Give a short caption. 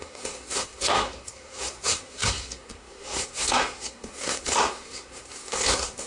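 Kitchen knife dicing onions on a cutting board.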